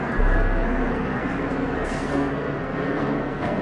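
Steady hum of the Heim lift bridge's lift machinery running, with several held tones. A low buffet of wind on the microphone comes about half a second in.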